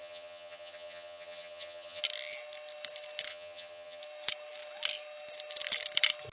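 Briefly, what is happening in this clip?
Carving knife and chisel cutting into Kauri pine by hand.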